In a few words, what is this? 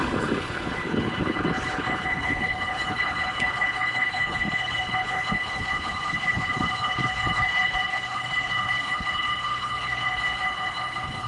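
level crossing bells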